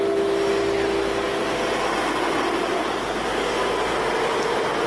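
The last ringing of church bells dies away, its steady tones fading out about one and a half seconds in. A steady rushing noise like passing traffic is left behind.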